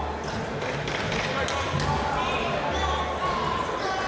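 Several voices talking and calling out over one another, with a few sharp knocks near the middle.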